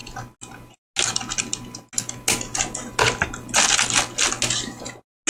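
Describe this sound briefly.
Plastic sticker packaging crinkling and clicking as it is handled, with scissors snipping through a package. The clicks come irregularly, with a couple of short pauses.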